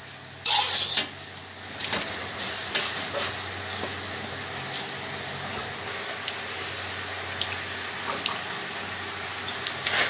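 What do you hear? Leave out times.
Rice vermicelli being stir-fried in a wok: a low steady sizzle, with a metal spatula scraping and knocking against the wok in several sharp clanks.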